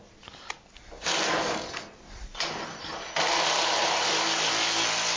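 Ryobi mini cordless impact driver hammering as it drives bolts into the grill cabinet's sheet-metal panels, in three bursts, the last the loudest and longest.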